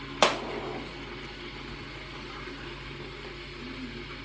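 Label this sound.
knock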